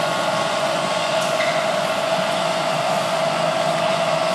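Steady mechanical hum with a constant mid-pitched tone over an even hiss.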